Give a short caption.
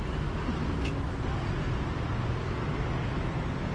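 Steady street traffic rumble.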